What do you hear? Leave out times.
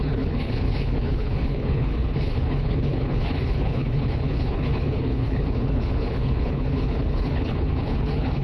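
Passenger train running, heard from inside the car: a loud, steady low rumble of wheels on rail.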